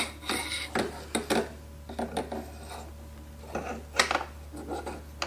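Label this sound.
metal parts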